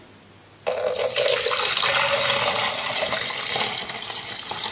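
Cooking liquid being poured from a stainless steel bowl, a steady splashing pour that starts suddenly about a second in and slowly tapers off.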